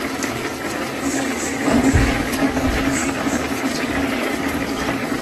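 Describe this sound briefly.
Steady bubbling hiss of a pot boiling on the gas stove.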